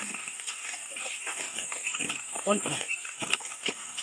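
Wet pig mash of rice bran and corn squelching and splashing as it is mixed by hand in a basin, a run of small irregular wet clicks and slaps, with a couple of brief voices.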